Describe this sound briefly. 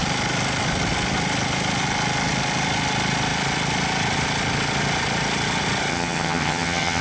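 Motorcycle engine running steadily at cruising speed, heard from a camera mounted on the moving bike, with an even engine hum over a constant rush of wind and road noise.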